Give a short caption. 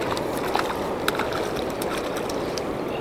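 Hooked crucian carp splashing and thrashing at the water's surface as it is played in on the line: a few short sharp splashes over a steady background hiss.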